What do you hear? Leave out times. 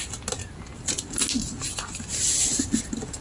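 Newspaper being folded and creased flat by hand.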